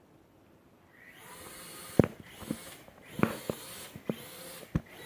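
Toy mini quadcopter's tiny propellers whirring up about a second in, a thin high hiss that wavers as the throttle changes. Several sharp knocks break it.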